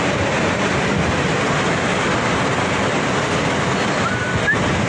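Mountain river rapids cascading over boulders: a steady, dense rush of white water, with a brief faint high note near the end.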